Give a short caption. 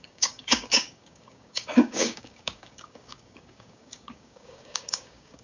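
Close-up eating sounds of spicy crayfish: shells cracked and peeled by hand and the meat chewed, heard as several short spells of wet clicks and crackles.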